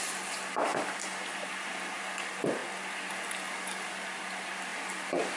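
Small toiletry and accessory items handled and set down on a cloth-covered table: four soft knocks, two close together about half a second in, one about two and a half seconds in and one near the end as a small plastic hand-sanitizer bottle is stood upright, over a faint steady low hum.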